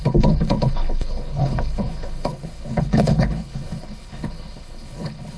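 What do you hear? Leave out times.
Hand working behind a plastic under cover: irregular scratchy rustling and small clicks of plastic being handled.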